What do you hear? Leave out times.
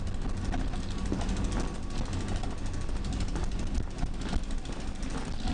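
A bicycle being pushed over tiled paving: a steady rattling rumble with rapid freewheel clicking as the wheels roll.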